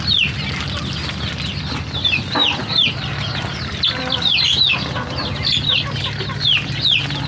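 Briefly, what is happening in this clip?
A flock of ducklings and chicks peeping.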